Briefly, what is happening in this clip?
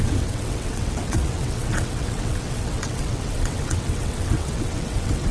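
Light, irregular clicks and taps from a Philco shadow meter and its leads being handled and pressed into place on the radio chassis, over a low steady rumble.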